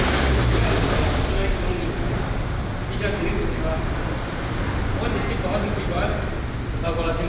大進市場, Nantun Dist., Taichung City - In the Market
In the Market, Dog sounds
Taichung City, Taiwan, 22 March 2017, 11:47